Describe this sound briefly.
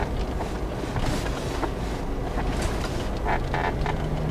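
A vehicle driving slowly over a rough, unpaved hillside track, heard from inside the cabin. A continuous engine and road rumble runs under frequent knocks and rattles as it jolts over the bumps.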